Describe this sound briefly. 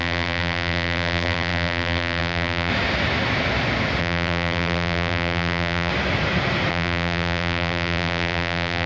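Giant commercial air-conditioner outdoor units running behind a louvered wall: a loud, steady rush of fan noise with a faint high whine in it.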